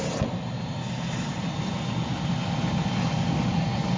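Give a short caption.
Carpet-cleaning extraction wand spraying and vacuuming a carpet.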